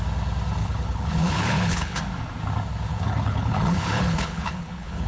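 Sports car engine revved hard twice from a steady run, rising and falling each time, with a few sharp cracks from the exhaust near the top of the revs.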